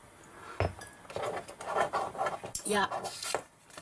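Hard objects handled on a tabletop: a few sharp clinks and knocks, starting about a second in, with lighter rattling between them.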